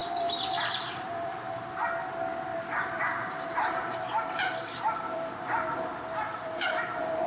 Hackney Marsh, London, Greater London, UK - Sunrise recording of wildlife
Stereo recording at sunrise